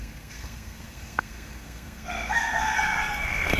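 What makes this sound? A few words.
rooster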